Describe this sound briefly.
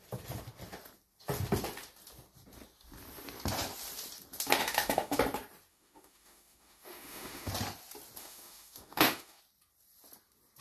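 A cat scrabbling and pouncing in a cardboard box: irregular rustling and scratching of cardboard broken by several sharp thumps and knocks.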